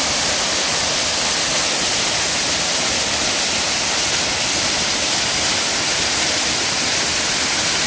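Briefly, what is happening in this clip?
Small waterfall splashing into a rocky pool: a steady rush of falling water.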